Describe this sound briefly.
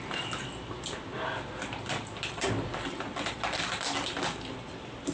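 Close-up eating sounds: noodles being slurped and chewed, with many small wet clicks and ticks from the mouth and chopsticks on a glass plate.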